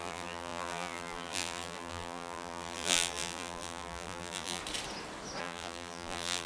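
Short rustles and scrapes of an airsoft magazine being pushed into a Cordura nylon magazine pouch, the loudest about three seconds in, over faint bird chirps.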